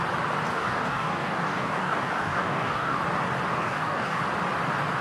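A steady, even hiss with nothing standing out from it.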